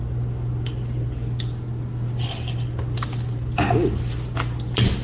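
Light clicks and rustles of things being handled on a table, with two sharp knocks about a second apart near the end, over a steady low hum.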